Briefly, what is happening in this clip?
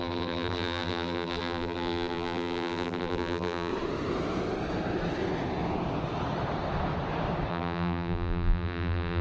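McDonnell Douglas MD-80-series airliner on landing approach, its rear-mounted Pratt & Whitney JT8D turbofans giving a steady jet roar with a low rumble as it passes.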